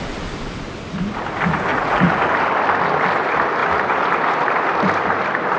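A soft, even rushing noise, then audience applause that breaks in about a second in and keeps going steadily.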